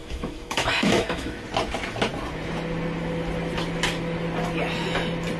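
A metal slotted spoon knocking and scraping against a plastic tub and the rim of a steel cooking pot as pieces of fish are dropped into the soup: a series of short clinks and knocks, the loudest about half a second in. From about two seconds in, a steady low appliance hum runs underneath.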